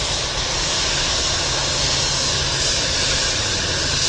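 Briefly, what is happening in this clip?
Jet engines of a Boeing 787-9 Dreamliner running at taxi power: a steady rushing hiss with a thin high whine.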